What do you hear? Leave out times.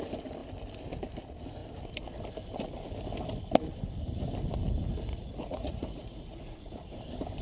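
Mountain bike rolling slowly over loose rock, with tires crunching and the bike rattling.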